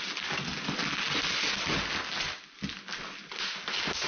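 Cardboard shipping box and its packing tape being pulled and torn at by hand: crinkling and scraping with many small taps and crackles, loudest for about a second starting a second in.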